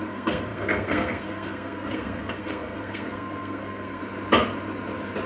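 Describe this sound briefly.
Dishes and kitchenware handled at a sink: a few light knocks and clinks.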